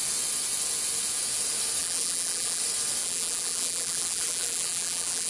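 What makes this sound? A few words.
3D pen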